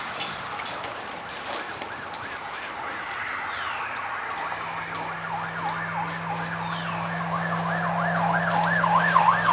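A siren in a fast yelp, its pitch swinging up and down several times a second and growing louder toward the end. A steady low hum joins about halfway through.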